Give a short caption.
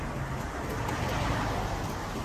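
A motor vehicle passing close by.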